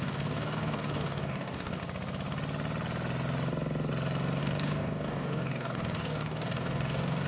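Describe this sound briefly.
Single-cylinder diesel engine of a two-wheel walking tractor running under load while it hauls a trailer heavily loaded with sawn planks over a rough, muddy track.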